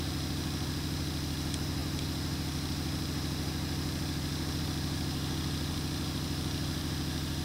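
A steady low mechanical hum of a running motor or engine, which drops away near the end.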